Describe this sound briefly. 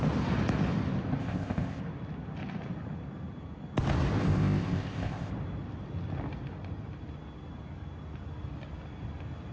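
Aerial firework shells bursting: about five heavy booms, each trailing off into a long rumble, with a few lighter cracks between them.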